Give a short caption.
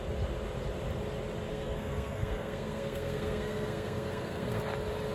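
Suzuki Jimny's 1.5-litre four-cylinder engine running steadily as the 4x4 crawls slowly up a rutted dirt track, with a steady whine over the engine sound.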